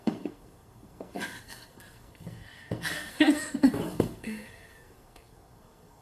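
A woman laughing briefly about two and a half seconds in, after a few short clicks and taps.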